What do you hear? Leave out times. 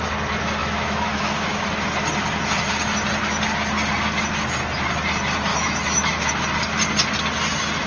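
Heavy machine's engine running steadily under load, with clatter over the top.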